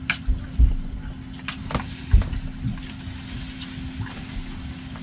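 A boat's motor humming steadily, with a few short knocks and thumps.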